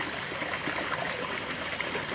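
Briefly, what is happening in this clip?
Shallow rocky stream: water spilling in a small cascade between boulders and splashing into a pool, a steady mix of rushing and trickling.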